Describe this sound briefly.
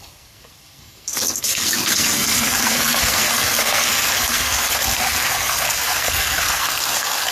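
Steeped nettle and comfrey liquid feed poured from a plastic tub into a metal colander over a bucket.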